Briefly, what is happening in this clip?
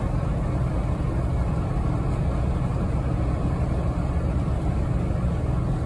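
Ford 7.3 Powerstroke turbo-diesel V8 in a 1996 F350 cruising at highway speed, heard from inside the cab: a steady engine drone with road noise.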